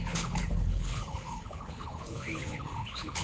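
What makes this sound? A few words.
birds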